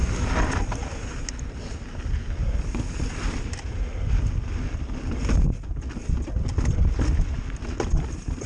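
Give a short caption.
Pivot Firebird mountain bike descending rocky dirt singletrack: tyres crunching and rolling over dirt and rock, with frequent short knocks and rattles from the bike.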